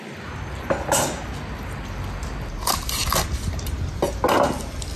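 Whole raw chickens and wooden boards being handled on a wooden table: several sharp knocks and clatters, the loudest about four and a half seconds in, over a low steady rumble.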